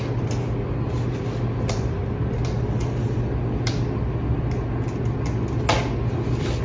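Irregular sharp clicks and taps from cats' paws and claws on rubber floor mats during a play fight, the loudest just after the start and another about five and a half seconds in, over a steady low hum.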